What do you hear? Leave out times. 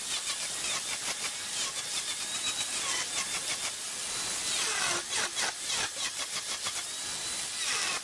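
Turning tool cutting wood spinning on a lathe, a rapid, regular chatter of the tool striking the wood, with a high squeal that comes and goes.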